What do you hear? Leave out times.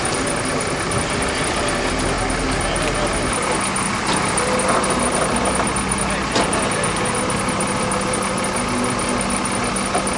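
Flatbed tow truck's engine running steadily while a crashed car is loaded, with voices of people standing around and a few short knocks late on.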